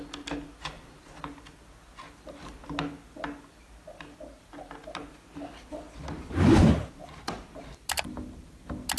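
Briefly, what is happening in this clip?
Clicks, knocks and scrapes of a Mauser Kar98k's steel trigger guard and floorplate being fitted into the wooden stock and screwed down.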